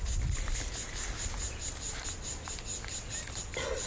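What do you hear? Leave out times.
Manual post-hole digger being driven into soft soil.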